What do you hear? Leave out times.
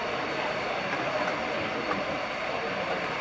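Steady crowd noise with indistinct voices mixed in.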